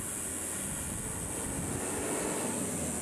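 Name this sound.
wind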